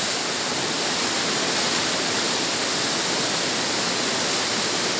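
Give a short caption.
Whitewater rapid rushing steadily over rocks.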